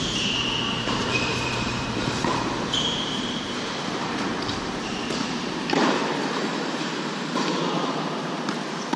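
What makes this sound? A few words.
tennis ball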